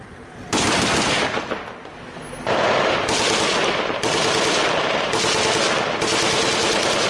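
Automatic machine-gun fire: one rattling burst about half a second in, then a long run of bursts fired nearly back to back for most of the rest.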